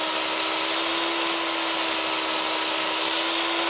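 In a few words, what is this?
electric motor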